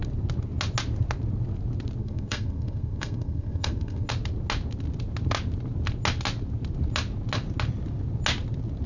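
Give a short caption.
Wood fire crackling.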